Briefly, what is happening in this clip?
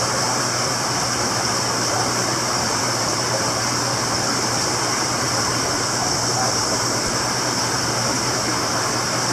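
Steady rushing hiss of aquarium water circulation and pumps, with a low steady hum underneath.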